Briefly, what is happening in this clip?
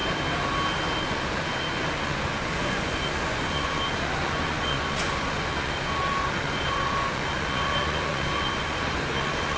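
Scania K400 bus diesel engine running steadily at low speed as the double-decker maneuvers.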